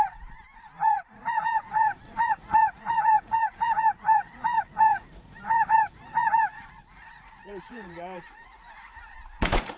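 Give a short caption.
Geese honking: a fast, steady run of short calls, each rising and falling in pitch.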